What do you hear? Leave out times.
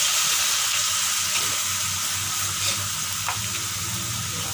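Peyek batter deep-frying in hot oil in a wok: a steady sizzle, broken by a few sharp clicks and pops.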